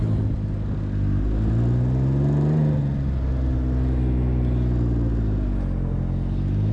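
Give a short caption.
Wind rushing over the microphone on a Can-Am Ryker Rally at about 50 mph.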